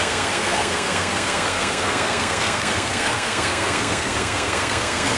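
Steady hiss from the recording's background noise, with a faint low hum and no distinct events.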